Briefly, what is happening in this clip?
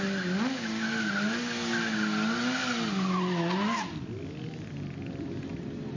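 Sport motorcycle engine held at high revs at the drag strip start line, the revs rising and dipping repeatedly as the throttle is worked.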